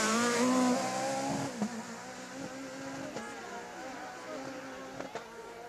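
Rally car engine revving hard as the car accelerates past at full throttle. It then shifts up a few times and pulls away, its note fading into the distance.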